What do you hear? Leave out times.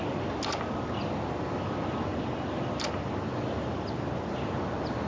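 Steady outdoor background noise on an open boat on the water, with faint scattered bird chirps and a few sharp clicks.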